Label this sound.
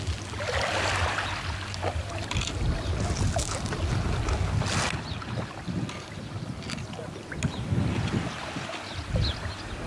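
waves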